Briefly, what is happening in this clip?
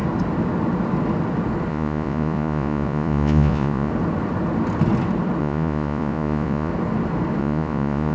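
Steady road and tyre noise inside a Toyota Prius V cabin cruising at about 42 mph.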